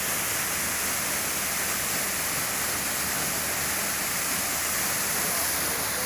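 A small waterfall cascading down a rock face close by, giving a steady, unbroken rush of falling and splashing water.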